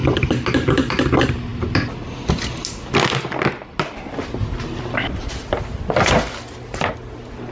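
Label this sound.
spoon stirring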